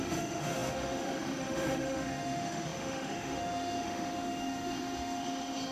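SNK SUT-60 CNC lathe running with its spindle turning: a steady machine hum carrying several held tones. The spindle runs very quietly, a sign that it is in perfect condition.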